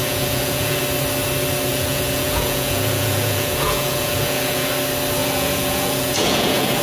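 Haas VF-1 CNC vertical machining center running, its table traversing on the axis drives: a steady hum with a pulsing low rumble. A short, loud hiss comes about six seconds in.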